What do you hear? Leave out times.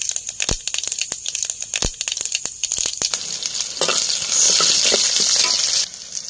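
Food frying in hot oil in a clay pot.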